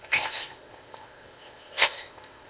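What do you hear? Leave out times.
Kitchen knife chopping a green pepper into pieces on a plastic cutting board.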